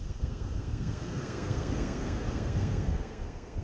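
Small waves breaking and washing up a sandy beach, with wind buffeting the microphone in a low rumble that swells about halfway through.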